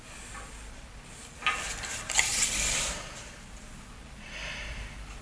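A plastic ruler being shifted and slid across a sheet of paper, with a sharp tap about halfway through as it is set down, then a shorter, fainter scrape near the end.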